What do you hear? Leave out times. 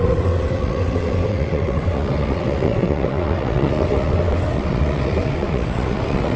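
Seibu 6000 series aluminium-bodied electric train accelerating away from the platform.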